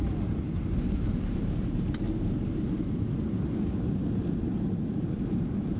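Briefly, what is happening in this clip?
Cabin noise of a Boeing 737-800 on its landing roll-out, heard from a window seat behind the wing: a loud, steady low rumble as the jet decelerates down the runway with its ground spoilers deployed.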